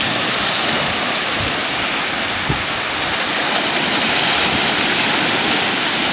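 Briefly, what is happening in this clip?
Sea surf breaking and washing over rocks and onto the shore, a steady rushing that swells and eases, with wind buffeting the microphone.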